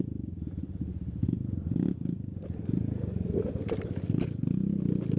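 KTM EXC 250 two-stroke single-cylinder dirt bike engine running at low, varying revs as it pulls along a muddy trail, with a few sharp knocks and scrapes of grass and branches brushing the bike.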